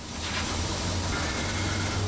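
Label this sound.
metal parts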